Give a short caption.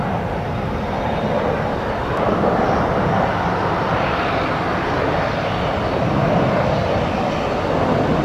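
Aircraft engines running on an airport apron.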